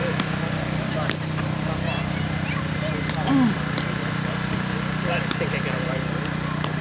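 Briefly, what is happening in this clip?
A footbag kicked back and forth in a net rally.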